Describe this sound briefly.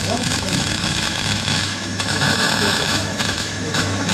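Electric arc welder crackling steadily as a weld is run on the steel engine mounts, with a low electrical hum under the arc. The crackle starts just before and cuts off just after, with a few short breaks.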